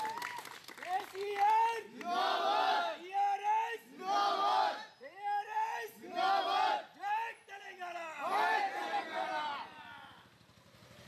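A group of men chanting a political slogan together in rhythmic unison shouts, about seven shouts roughly a second apart, after a quick run of sharp clicks at the start; the chanting stops shortly before the end.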